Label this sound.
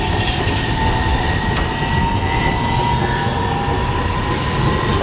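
tram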